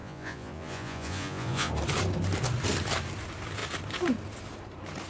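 Paper wrapping rustling and crinkling in hands as a plant cutting is unwrapped and lifted out of a cardboard box. A short falling tone, the loudest moment, comes about three-quarters of the way through.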